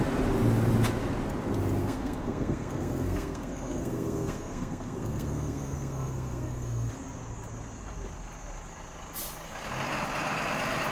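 Truck engine running under load as it carries riders up a mountain road, its low drone shifting pitch several times. A short hiss comes about nine and a half seconds in.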